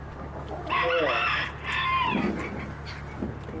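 A rooster crowing once, starting about a second in and lasting about a second and a half.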